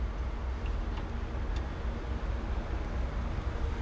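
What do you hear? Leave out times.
Steady low motor-vehicle rumble, with a few faint, scattered clicks of a wrench working on the vehicle's suspension near a rubber bushing.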